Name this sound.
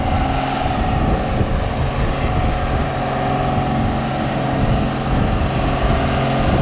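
truck engine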